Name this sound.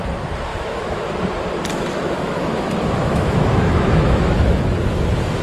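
ocean surf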